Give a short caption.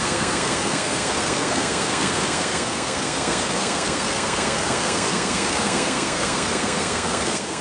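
Steady rushing of a shallow river running over rocks.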